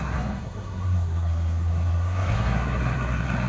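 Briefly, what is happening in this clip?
Heavy truck's diesel engine running under load as it pulls away with a low-loader trailer.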